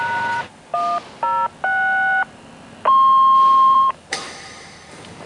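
Fire-station dispatch alert tones: four short two-note dial-type beeps, then one steady tone lasting about a second, signalling a call to the station. A sudden hiss follows about four seconds in and fades.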